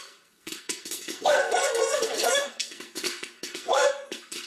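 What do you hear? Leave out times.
Soft-coated wheaten terrier barking repeatedly, a string of high, wavering barks with short gaps between them, alarmed by a new popcorn popper.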